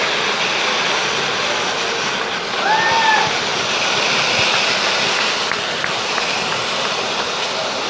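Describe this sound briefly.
Steady hiss-like noise of a large event hall with a faint murmur of voices, slowly fading.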